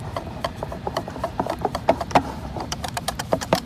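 Metal wire whisk beating a thick cornflour-and-water batter in a plastic bowl: quick, irregular clicks and taps of the wires against the bowl, coming faster near the end.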